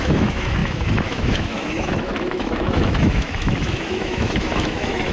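Mountain bike riding down a dirt and rock singletrack: tyres rolling and crunching over the ground and the bike rattling over bumps, with wind buffeting the camera microphone.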